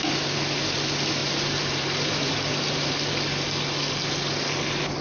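Thick spice paste with dried salted hilsa sizzling and bubbling steadily in a pan as it is fried down with a little water, with a single click just after the start.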